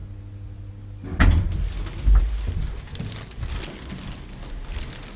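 Elevator door unlatching with a sharp click about one and a half seconds in, then rattling and scraping as the door of an old KONE hydraulic elevator is worked open.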